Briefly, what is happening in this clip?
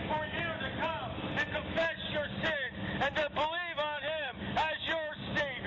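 Passing street traffic, cars and motorcycles, heard from the curb as a steady engine and road noise.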